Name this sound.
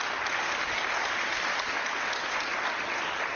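audience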